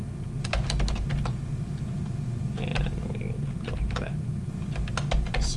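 Typing on a computer keyboard: short runs of keystrokes about a second in, around three seconds in and near the end, over a steady low hum.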